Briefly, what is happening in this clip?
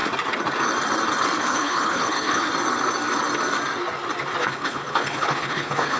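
Steam roller on the move with its trailer.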